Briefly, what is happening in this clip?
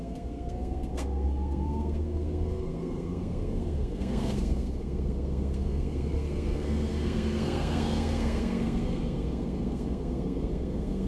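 Daihatsu Terios's four-cylinder engine and tyre rumble heard from inside the cabin while driving.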